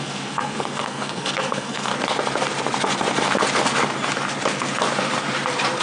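Flour bag crinkling as flour is poured from it into a glass bowl, with irregular small crackles and taps, a few a second.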